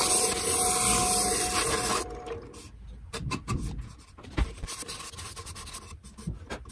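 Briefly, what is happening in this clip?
A wood lathe runs with a steady whine while a hand rubs against the spinning spiked cherry vase, making a rubbing hiss.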